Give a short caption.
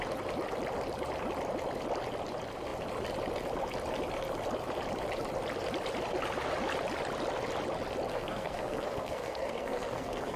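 Water running and trickling steadily.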